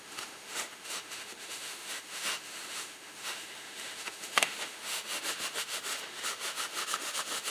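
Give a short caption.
A brass model tender truck is rubbed with a paper towel and cleaner, with small clicks as it is handled, to scrub off tarnish.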